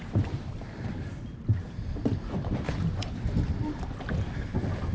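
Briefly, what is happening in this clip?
Wind buffeting the microphone in uneven gusts, over choppy water slapping against the hull of a boat moored at a dock.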